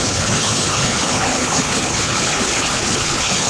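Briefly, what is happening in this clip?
Butterflied mackerel frying in hot oil in a non-stick pan.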